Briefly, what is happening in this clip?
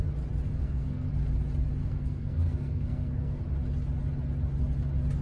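Scania double-decker coach driving along a highway, heard from inside the front of the upper deck: a steady low rumble of engine drone and road noise.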